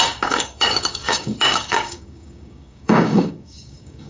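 Metal kitchen utensils clinking against dishes, a quick run of ringing clinks over the first two seconds, then after a pause one louder clatter about three seconds in.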